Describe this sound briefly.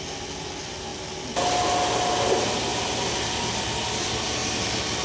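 Workshop power tools running while broken rivets are drilled out of an aluminium wing spar boom: a low steady hum.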